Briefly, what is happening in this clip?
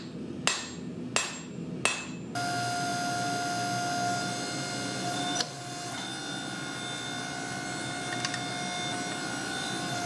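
Hammer blows on hot steel over a hot-cut hardy on the anvil, cutting off the excess end of a forged billet.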